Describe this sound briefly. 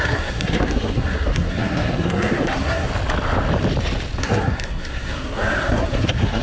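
Mountain bike ridden at race pace on a dry dirt trail, heard from a handlebar-mounted action camera: steady wind buffeting the microphone and tyre rumble, with frequent small knocks and rattles from the bike over bumps.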